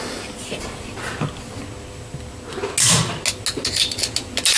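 Near-quiet handling, then about three seconds in a loud rustle followed by a quick run of sharp clicks and knocks, roughly five a second, ending with another rustle near the end.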